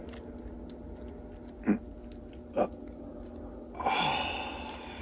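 Fingers prying and crumbling dry, compacted soil from around a buried bottle, faint crunching and scraping of dirt, with two short scrapes about one and a half and two and a half seconds in and a longer rustle of loosening dirt about three and a half seconds in.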